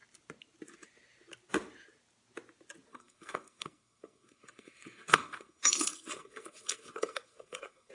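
Hands opening a cardboard box and handling the packaged plastic cups inside: irregular clicks, knocks and rustles, with a sharp knock about one and a half seconds in and a short burst of crinkling packaging near the end.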